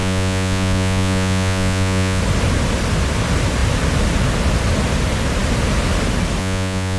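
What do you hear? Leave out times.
Waterfall in flood after heavy rain: a loud, steady rush of muddy floodwater pouring over the full width of the falls and crashing into churning water below.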